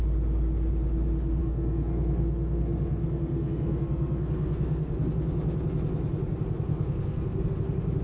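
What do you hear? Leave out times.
Engine and road rumble inside a moving vehicle's cabin: a steady low drone with an even engine pulse.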